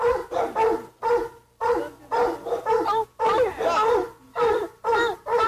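Doberman barking over and over, about two barks a second.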